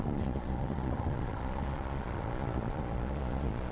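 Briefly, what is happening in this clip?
Longboard downhill at speed: wind rumbling on the camera's microphone over the steady roll of urethane wheels on asphalt. A few brief higher hisses rise above it.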